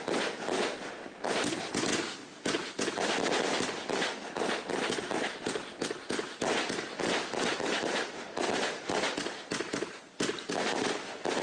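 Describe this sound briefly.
A 56-shot Funke Weißblinker-Rot Z-1 fanned firework battery firing rapidly.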